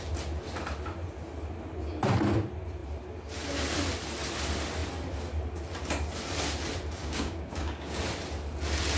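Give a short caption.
Cardboard packing and plastic wrapping rustling and crinkling in uneven bursts as an embroidery machine is unpacked from a box.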